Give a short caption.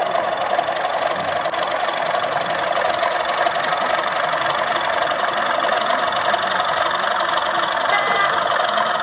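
Model Class 37 diesel locomotive's DCC sound decoder playing a running diesel engine sound through its small onboard speaker, a steady drone with little deep bass.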